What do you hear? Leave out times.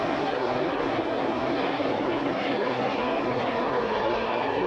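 RS-25 liquid-hydrogen/liquid-oxygen rocket engine firing on a test stand: a steady rushing noise that holds an even level throughout.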